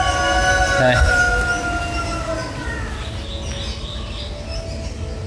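A bird calling in the background: one long call that falls slightly in pitch and fades out about two and a half seconds in.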